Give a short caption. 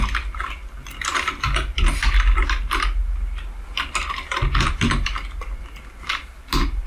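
Typing on a computer keyboard: short runs of keystrokes with brief pauses between them, entering an SQL query.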